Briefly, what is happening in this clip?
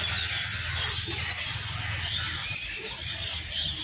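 Birds chirping in a busy chorus over a steady low rumble.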